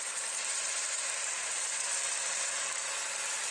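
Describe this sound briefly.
John Deere 7310R tractor ploughing with a seven-furrow Kverneland BE 100 plough as it passes close by, its engine running under load.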